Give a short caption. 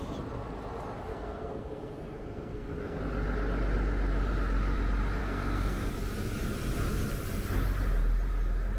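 Road traffic.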